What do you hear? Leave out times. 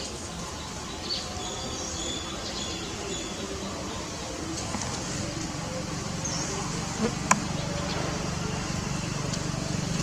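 Forest ambience: faint, scattered bird chirps over a steady background, with a few sharp clicks.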